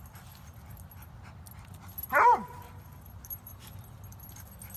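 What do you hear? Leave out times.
Dogs playing.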